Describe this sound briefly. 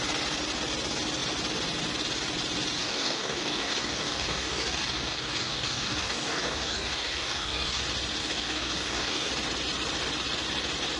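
Homemade circular-saw bench driven by a single-cylinder stationary diesel engine, its large blade ripping lengthwise through a teak log.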